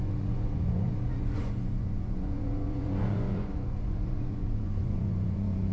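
Ford Raptor pickup's engine running steadily while driving, a low drone heard from inside the cabin; its note shifts slightly lower about four and a half seconds in. Two brief faint swishes come about one and a half seconds apart.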